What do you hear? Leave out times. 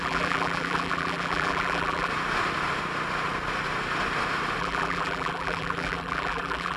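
Steady wind rush and road noise on a motorcycle-mounted camera at highway cruising speed, over the even hum of the motorcycle's engine holding a constant speed.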